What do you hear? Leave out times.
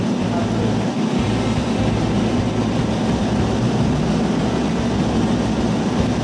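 Steady low hum of a diesel railcar's engine idling while the train stands at a station, heard inside the cab.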